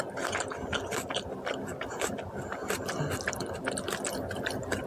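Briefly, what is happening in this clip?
Close-miked chewing of a mouthful of rice and fish curry, with many short sharp mouth clicks.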